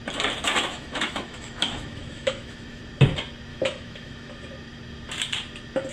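Spatula scraping and knocking against a metal bowl as food is scraped out of it: a run of irregular clicks and scrapes, with one heavier knock about three seconds in.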